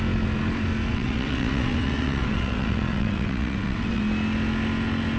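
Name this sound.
motorcycle engine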